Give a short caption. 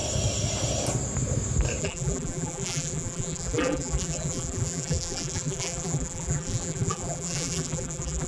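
Steady high-pitched cricket trill, with a few faint taps and knocks.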